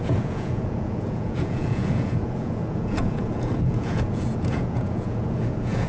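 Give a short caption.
A thin bottom board scraping and rubbing as it is slid down into the grooves of a doll bunk bed's frame, with a few light knocks along the way.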